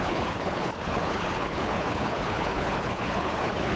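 Heavy rain falling steadily on a plastic tarpaulin overhead, a loud, even downpour.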